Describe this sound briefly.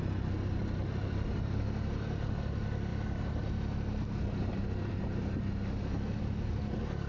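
ATV (quad bike) engine running steadily while riding, a constant drone whose pitch shifts a little with the throttle.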